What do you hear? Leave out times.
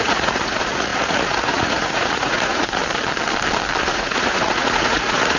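Heavy rain drumming on an umbrella overhead and splashing on flooded pavement.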